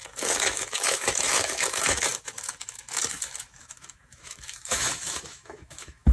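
Sticker sheets of paper and clear plastic crinkling and rustling as they are handled, in two stretches, with a thump near the end.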